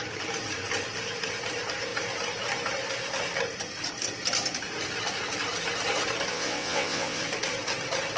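Whisk beaten rapidly round an aluminium saucepan of milk, sugar and cocoa powder: a steady, fast rattle of the whisk against the pan as the powder is mixed in.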